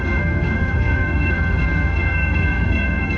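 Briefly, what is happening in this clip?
Railroad grade-crossing bell ringing steadily at a fast, even beat.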